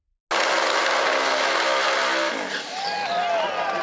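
Red Camaro drag car's engine, starting abruptly about half a second in and held at steady high revs through a smoky burnout. About two and a half seconds in, the engine note drops and wavering higher tones join it.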